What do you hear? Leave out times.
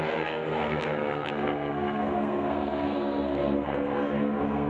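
Several North American T-6 Texans' Pratt & Whitney R-1340 Wasp radial engines and propellers running in formation. The combined engine tone slides slowly in pitch as the aircraft move past.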